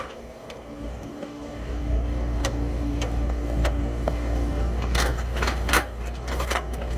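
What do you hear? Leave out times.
Hitachi EX30UR mini excavator's diesel engine running under load, with a steady hydraulic whine that comes and goes as the arm works, while the bucket digs around a tree stump to cut its roots. Sharp knocks come in several clusters as the bucket strikes soil and roots.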